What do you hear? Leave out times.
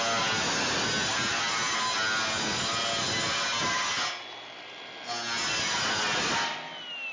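Cordless drill driving self-drilling screws into the steel purlins of the shed wall.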